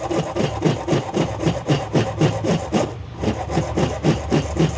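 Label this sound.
hand file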